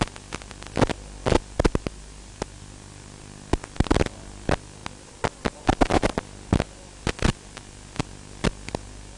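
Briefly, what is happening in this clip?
Audio channel of an analog FPV video link: a steady low electrical hum with irregular sharp crackles and bursts of static.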